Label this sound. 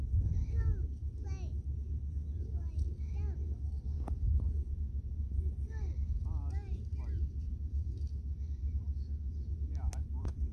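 wind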